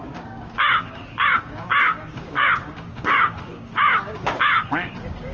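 A woman laughing loudly in seven high-pitched cackles, evenly spaced, starting about half a second in.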